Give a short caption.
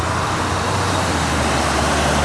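Road traffic on a wide city avenue: a car driving past, steady tyre noise with a low engine hum.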